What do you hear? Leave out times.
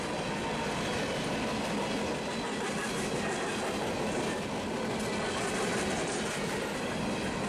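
Empty coal hopper cars of a BNSF freight train rolling past at a level crossing. The wheels clatter over the rail joints in a steady, loud run of car after car.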